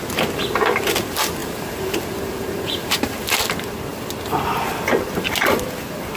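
Screwdriver prying at old brake pads in a Mazda 3's caliper bracket: scattered light metal clicks and scrapes, the loudest about three and a half seconds in.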